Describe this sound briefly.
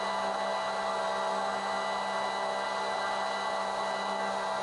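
Turnigy G-25 870KV brushless outrunner motor spinning a Master Airscrew 10x7 propeller at steady part throttle on a static power test, drawing about 3.2 amps. It makes an even whir with a steady motor whine that does not change in pitch or level.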